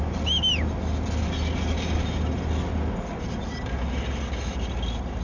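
Caterpillar D8 crawler bulldozer's diesel engine running with a low steady rumble as it pushes earth with its blade; the rumble drops and shifts a little about two and a half seconds in. A short high chirp sounds under half a second in.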